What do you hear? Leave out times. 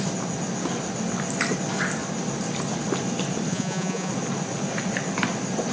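Eating with bare hands from a plate: scattered short clicks and smacks of chewing and of fingers pressing rice and fish. Under it runs a steady high-pitched ringing and a low hum.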